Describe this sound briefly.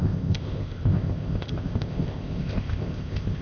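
Scooter rolling over rough city asphalt: a steady low rumble from the wheels, with frequent small clicks and rattles.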